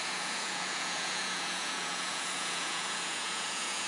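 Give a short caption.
Super stock pulling tractor's turbocharged diesel engine running flat out under full load while pulling the sled, a loud, steady scream that holds the same pitch throughout.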